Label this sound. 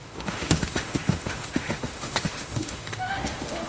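horse hooves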